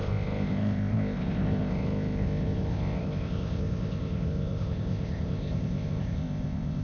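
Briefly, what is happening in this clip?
Heavy military truck's engine running loud at a low pitch.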